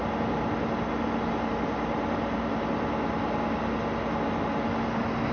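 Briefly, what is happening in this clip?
Heavy diesel engine of a MAN Kat military truck running steadily at idle to power its hydraulic loading crane, with a steady low hum.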